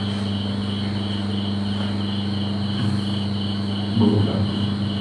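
An insect chirping steadily, short high chirps at about three a second, over a low steady electrical hum. A brief faint voice is heard about four seconds in.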